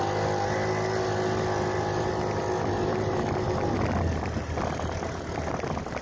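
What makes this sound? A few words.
scooter engine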